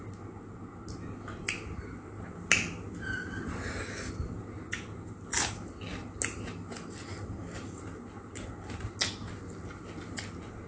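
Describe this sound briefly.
A person eating with his fingers from a plate: irregular short, sharp clicks and smacks of chewing and of fingers picking at the plate.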